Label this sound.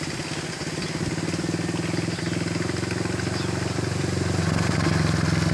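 motorcycle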